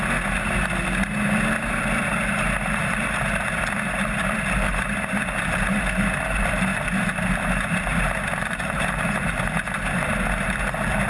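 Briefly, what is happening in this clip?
AMCA speedway car's engine running hard on a dirt oval, heard from the cockpit through an onboard camera.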